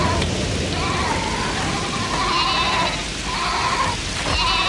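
Sheep bleating, several overlapping wavering calls over a steady background hiss.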